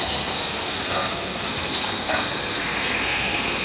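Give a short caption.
Steady jungle ambience, a hiss of insects.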